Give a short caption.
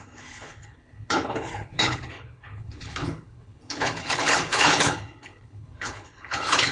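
Steel ladle scraping and clinking against the pressure cooker and a steel plate while curry is served: a string of short scrapes and clatters.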